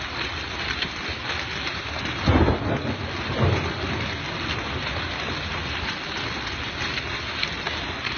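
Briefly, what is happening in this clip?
Heavy rain and hail pelting down in a steady dense hiss full of small ticking impacts.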